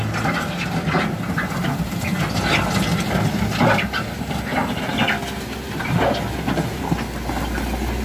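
Caterpillar 930K wheel loader's diesel engine running steadily under load, with irregular knocks and rattles as the machine drives with its bucket held level over loose soil. The low engine note grows stronger near the end.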